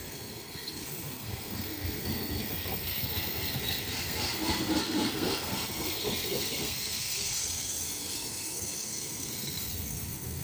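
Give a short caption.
Loaded coal train's aluminium bathtub gondolas rolling past on steel wheels: a steady rumble and clatter over the rails, with high wheel screeches coming and going several times.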